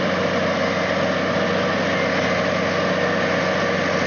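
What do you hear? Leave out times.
A tractor pulling a dump trailer engine running at a distance.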